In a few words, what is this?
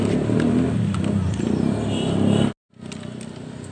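vehicle engine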